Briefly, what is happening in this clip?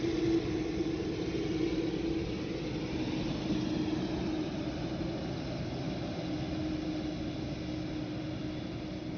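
Jet engines of a taxiing Boeing 787-9 airliner running at low taxi power.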